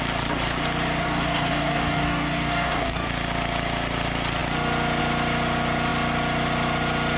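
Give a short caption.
Eastonmade AXIS wood splitter running steadily while its hydraulic ram pushes through hardwood rounds. Its running note drops and recovers several times as the load comes on and the rounds split.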